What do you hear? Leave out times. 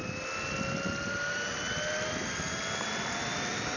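Electric RC helicopter's motor and drivetrain whining, the pitch rising steadily as the main rotor spools up on the ground.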